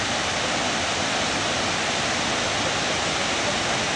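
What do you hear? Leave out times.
Steady, unbroken rush of fast-flowing water.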